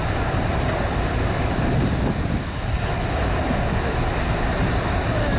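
FlowRider surf simulator: a pumped sheet of water rushing steadily up the padded ramp, with wind buffeting the microphone.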